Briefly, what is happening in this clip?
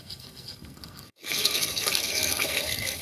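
Water pouring, trickling and splashing as sesame seeds are washed: the wash water is poured from a plastic basin through a wire mesh strainer into a metal pot, and the wet seeds are stirred by hand. The sound breaks off abruptly a few times.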